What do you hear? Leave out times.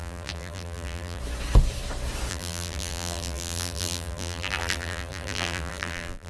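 Hands rubbing and pressing a folded sheet of Strathmore cotton bond paper to spread the ink inside.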